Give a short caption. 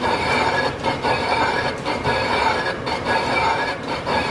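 Lathe boring the inside of a piston-ring casting with a boring bar: a steady, loud rasping cut with a ringing whine, pulsing regularly as the chuck turns.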